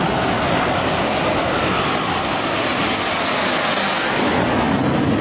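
Boeing 787's Rolls-Royce Trent 1000 jet engines on the landing rollout: a loud, steady rush of jet noise with a high whine that swells through the middle.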